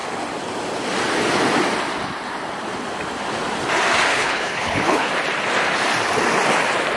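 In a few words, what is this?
waves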